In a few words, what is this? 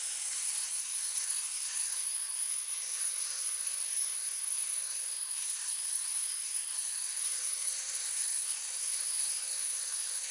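electric drill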